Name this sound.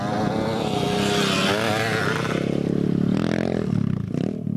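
dirt bike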